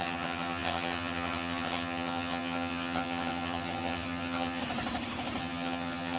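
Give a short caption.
Stationary engine driving a homemade bandsaw mill, running steadily with the blade turning free between cuts; an even, rapid pulsing from the engine.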